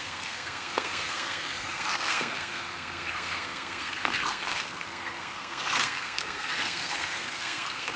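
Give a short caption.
Chicken sizzling in an earthenware pot on the stove: a steady hiss with scattered crackles and a few sharp knocks.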